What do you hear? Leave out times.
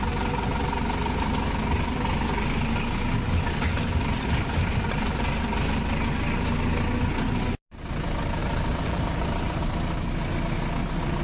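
Diesel tractor engine running steadily.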